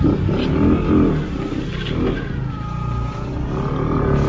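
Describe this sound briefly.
Motorcycle engine running under load in low gear, the revs rising and falling as the bike forces its way through tall grass.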